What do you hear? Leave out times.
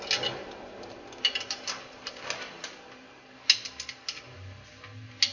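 Irregular sharp metallic clicks and clinks, in small clusters, from a wrench and other hand tools being handled against the steel nuts and fittings while a submersible pump is fitted to its motor.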